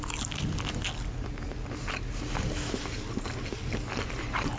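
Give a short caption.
Close-miked chewing of a mouthful of chicken fajitas: irregular wet mouth clicks, smacks and soft crunches, going on throughout.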